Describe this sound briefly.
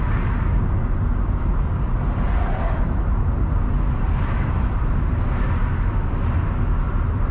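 Steady road noise of a car being driven, heard from inside the cabin: a continuous low rumble of tyres and engine.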